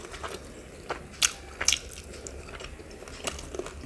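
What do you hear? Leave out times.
Close-miked chewing of a mouthful of rice with crisp fried bitter gourd (karela bhaji).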